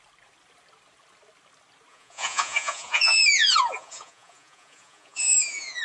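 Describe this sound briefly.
Tapir calling: a series of high-pitched whistling squeals, each gliding steeply downward in pitch.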